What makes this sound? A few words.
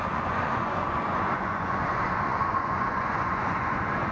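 road traffic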